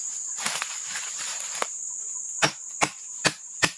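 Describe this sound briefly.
Machete chopping at the bark and debris on a half-buried ulin log.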